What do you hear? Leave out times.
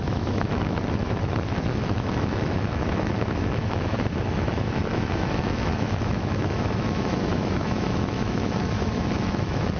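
DJI Phantom 2 quadcopter's four motors and propellers buzzing steadily in flight, picked up by its onboard camera, with wind rushing over the microphone.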